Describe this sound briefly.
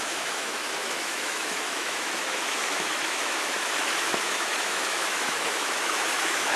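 Mountain stream rushing beside a forest path, a steady wash of water noise, with a few sharp clicks scattered through it.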